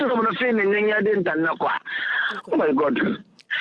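Speech only: a person talking, with brief pauses.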